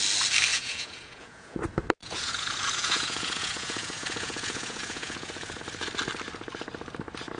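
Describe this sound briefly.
1:22-scale RC toy motorcycle's small electric motor and gears whirring with a fast rattle, and its plastic wheels running on rough pavement.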